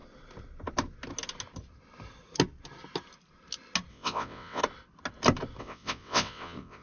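Socket ratchet wrench worked on the bolts of a car's lower door hinge: scattered sharp metallic clicks and clinks of the ratchet and socket against the hinge, with a few louder knocks.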